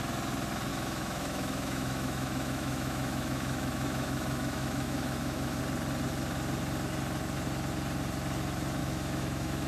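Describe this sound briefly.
Stationary engine running a belt-driven rice milling machine, a steady mechanical running note with the mill's vibration.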